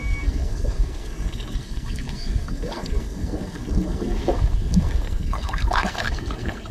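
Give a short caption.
Lake water lapping and sloshing right at the microphone, with small scattered splashes over a low rumble of wind and water.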